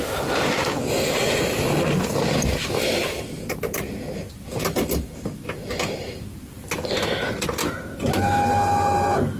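Keys and hands fumbling at a car's ignition switch, with a few sharp clicks. Then a short, steady electric whine of about a second as the ignition is switched on. The engine is not yet running.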